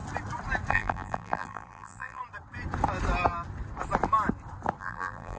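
Indistinct talking inside a moving car, over the steady low rumble of road noise.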